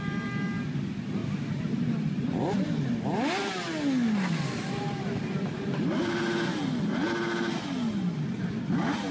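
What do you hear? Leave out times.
A procession of motorcycles riding slowly past one after another. Their engines rev up and drop back again and again over the steady running of many engines at low revs.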